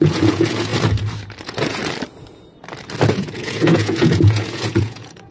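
Plastic packaging crinkling in two stretches of about two seconds each, as a plastic bag of manuals is handled and lifted out of a washing machine drum.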